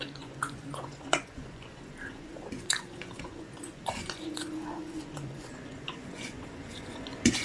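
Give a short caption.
Close-miked chewing of a fried-chicken tortilla wrap, with many small wet mouth clicks.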